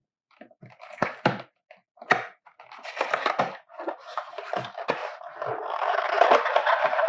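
Cardboard retail box being opened by hand: scattered clicks and scrapes as the end flap is pried open, then a longer scraping rustle as the inner tray slides out of the cardboard sleeve, loudest near the end.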